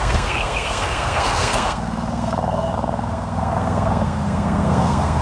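Outdoor background noise with a faint wavering whistle. About halfway in it changes abruptly to a low, steady humming drone that slowly grows louder.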